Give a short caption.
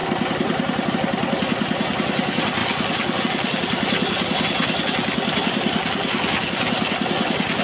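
Engine-driven bandsaw mill running steadily while its blade rips a coconut-wood board lengthwise into planks.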